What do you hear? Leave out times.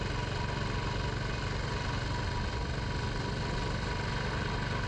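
Royal Enfield Classic 350's single-cylinder engine running steadily at a low cruising speed, mixed with a steady rush of wind and road noise.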